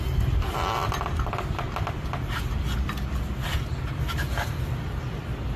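Rubber serpentine belt scraping and clicking as gloved hands work it over the engine's pulleys. A short scrape about half a second in is followed by a run of sharp clicks, over a steady low rumble.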